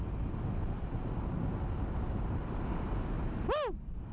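Steady wind rush and road noise from a motorcycle riding at speed. Near the end the rider gives one short "woo!" shout that rises and falls in pitch.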